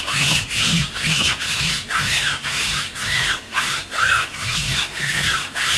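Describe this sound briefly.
Scattered rubs and light clicks of hands on sealed trading-card boxes and the tabletop.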